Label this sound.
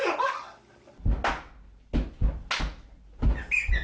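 slaps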